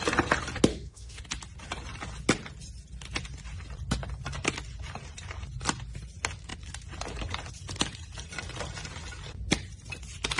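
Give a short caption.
Hands crushing blocks of dyed reformed gym chalk: a run of irregular crisp crunches and crumbles as pieces break off and powder is squeezed between the fingers.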